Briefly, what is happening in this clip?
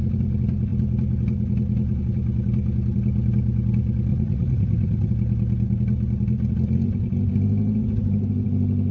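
Old car engine running at a steady idle.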